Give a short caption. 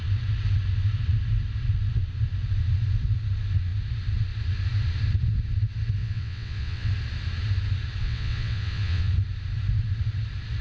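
2000 Subaru Legacy GT's naturally aspirated 2.5-litre flat-four engine running hard through a rallycross run on dirt, with tyres on the loose surface and wind buffeting a hood-mounted microphone. A low rumble stays under a hiss that eases off briefly a few times.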